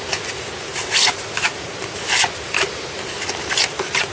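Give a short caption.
1992 Upper Deck baseball cards being flipped through by hand one at a time, the card stock sliding and flicking in soft, irregular ticks.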